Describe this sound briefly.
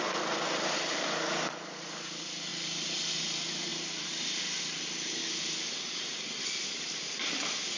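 Outdoor background noise: a steady rush with a faint low hum, like distant traffic.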